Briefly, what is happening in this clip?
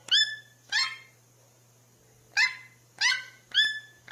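A toucan calling.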